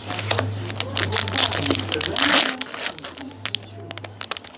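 Foil wrapper of a 2013-14 Fleer Showcase hockey card pack being torn open and crinkled. The crackling is densest about a second and a half to two and a half seconds in, then thins to light clicks as the cards are handled.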